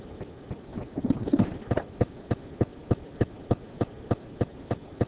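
Two louder knocks about one and a half seconds in, then steady, evenly spaced sharp clicks or taps, about three a second.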